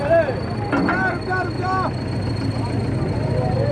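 Tractor diesel engine running with a steady low drone while men shout over it in the first two seconds. A constant thin high whine sits above everything.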